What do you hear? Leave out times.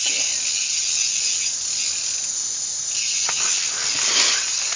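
Spinning reel on a light ice-fishing rod clicking and ratcheting while a hooked lake trout is played on 4-pound line.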